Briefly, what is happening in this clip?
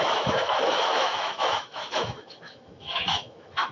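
Rustling and scraping of the bassinet's mattress and fabric as it is handled and settled into place.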